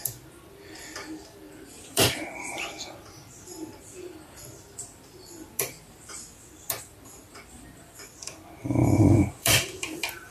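Lock pick and tension tool working inside an EVVA DPI dimple-pin euro cylinder: a few sharp metal clicks, the loudest about one and a half seconds in, with faint small ticks and scrapes between them. A brief murmur of voice comes just before the last click near the end.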